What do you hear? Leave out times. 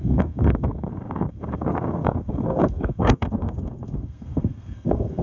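Wind buffeting the microphone in uneven gusts, a loud rumbling rush that swells and drops throughout.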